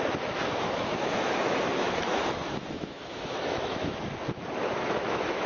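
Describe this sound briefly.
Sea waves breaking and washing over rocks, swelling and ebbing in several surges, with wind buffeting the microphone.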